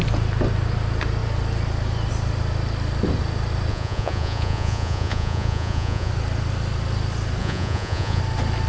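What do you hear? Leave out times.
2016 Buick Cascada's power fabric top folding down: a steady low motor hum with a few clunks and clicks as the roof and rear deck lid move.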